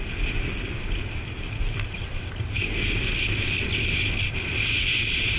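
Skis hissing and scraping over packed snow during a downhill run, louder in two stretches, about two and a half seconds in and again near the end, over a low rumble.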